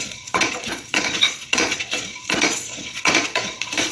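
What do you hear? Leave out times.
Sautéing shallots, garlic and chillies in hot oil in a metal pan: a spatula scrapes and clatters against the pan again and again while the oil sizzles.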